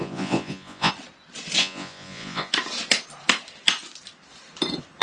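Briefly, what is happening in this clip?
Brick hammer chipping old mortar off a salvaged perforated red brick: an irregular run of sharp clinks and knocks, some ringing briefly.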